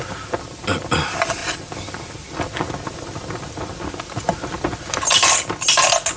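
Coins shaken and rattled for a divination, with a few faint clinks and then several loud jangling bursts in the last two seconds.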